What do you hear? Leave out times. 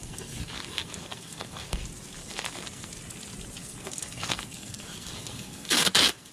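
Flashing tape and house wrap being handled around an exterior electrical box: light crackling and rustling as the tape is pressed and peeled.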